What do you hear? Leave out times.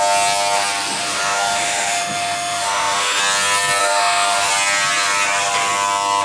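A WAHL Pet-Pro corded electric pet clipper, fitted with a comb attachment, runs with a steady buzzing hum as it shears a small dog's long coat.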